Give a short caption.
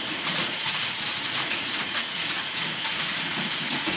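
A large K'nex ball machine running: a steady clatter of its motor-driven lifts with plastic balls rolling and clicking along the plastic tracks, and many scattered sharp clicks and knocks.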